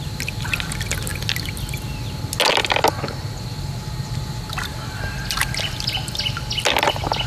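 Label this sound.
water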